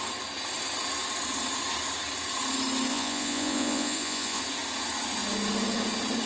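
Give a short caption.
Wood lathe running steadily while a tool cuts into the spinning bowl blank in bouts.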